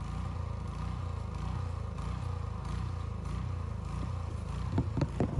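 Walk-behind gas snowblower engine running steadily at idle. About four and a half seconds in, a few loud knocks and rubs from the phone being picked up and handled.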